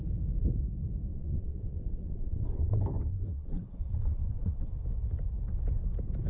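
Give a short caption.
Wind buffeting the camera microphone.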